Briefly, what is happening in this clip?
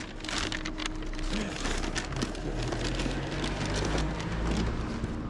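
Paper takeaway carrier bag crinkling and rustling, with scattered clicks and knocks, as it is handled and packed into a fabric delivery backpack.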